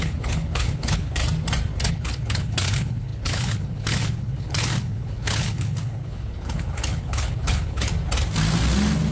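Indo Farm 4175 DI tractor's 75 HP diesel engine running loud through a row of open straight-pipe exhausts, with sharp, irregular cracks two or three times a second over the steady engine note.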